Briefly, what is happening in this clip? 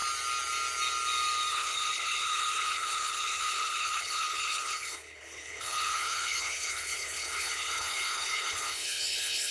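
A workshop power tool running under load on metal: a steady whine over a hiss. The sound changes abruptly several times, and the whine slides in pitch a couple of times as the machine speeds up or slows.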